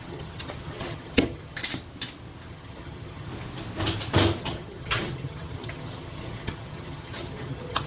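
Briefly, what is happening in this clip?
Small metal clicks, taps and scrapes as a jeweller's screwdriver and fingertips work a Kodak Retina Reflex IV's rewind shaft into place in the camera body.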